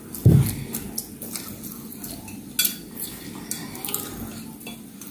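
A dull thump about half a second in, then faint clinks and scrapes of a metal spoon against a ceramic plate of rice, with quiet chewing.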